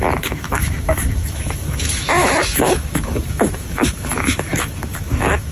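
Newborn Labrador puppies making a string of short, faint squeaks and whimpers as they nurse and sleep, some calls sliding in pitch.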